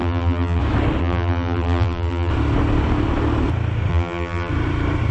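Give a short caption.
Royal Enfield Himalayan's single-cylinder engine running under way, its note rising and falling with the throttle several times.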